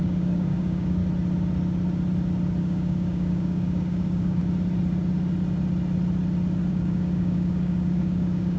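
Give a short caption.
Floatplane's propeller engine in cruise, heard from inside the cabin: a loud, unchanging drone with one strong low hum.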